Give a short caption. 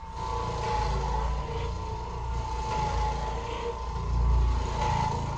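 Oreck Orbiter orbital floor machine running steadily, its pad scrubbing carpet; the motor gives a constant hum with a steady high whine.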